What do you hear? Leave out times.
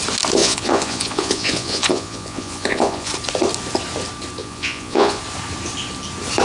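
Puppies chewing and nosing a rubber toy and moving about on a wooden floor: scattered light clicks and taps, with a few louder knocks.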